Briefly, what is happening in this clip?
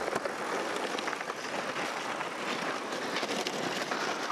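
Sled loaded with fishing gear dragged across rough lake ice.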